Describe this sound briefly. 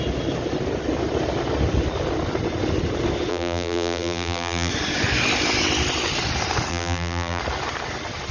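Riding through busy city motorbike traffic: wind rumbles on the microphone over the running engines of the motorbikes around.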